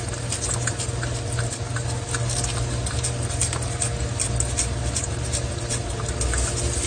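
A cat licking and lapping a lickable treat from a squeeze tube, making quick irregular wet clicks and smacks as it eats readily.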